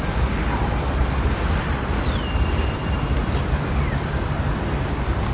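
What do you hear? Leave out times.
Electric ducted fans of a Skymaster A-10 model jet in flight.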